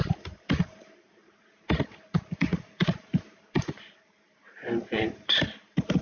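Computer keyboard typing: short runs of sharp keystroke clicks, broken by gaps of about a second.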